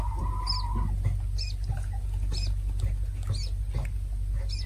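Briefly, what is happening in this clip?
Caged budgerigars chirping.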